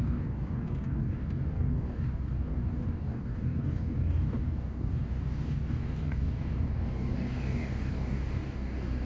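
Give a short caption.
Car engine and road noise heard from inside a moving car.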